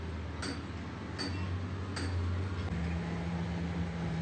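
Four light metallic clinks of metal striking metal, evenly spaced under a second apart, over a steady low machine hum; a second, higher hum tone joins just past halfway.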